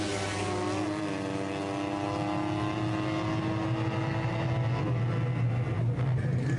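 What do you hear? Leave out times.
Drag-racing motorcycle engines revving, with the pitch swinging up and down.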